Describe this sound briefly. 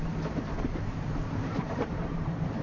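Miniature park railway train running, heard from an open carriage: a steady rumble with clattering of wheels on the track.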